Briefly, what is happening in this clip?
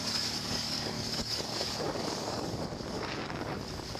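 A small open motorboat's 30 hp outboard motor running steadily at cruising speed, under the rush of water and spray along the hull.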